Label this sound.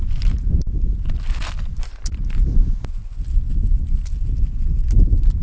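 campfire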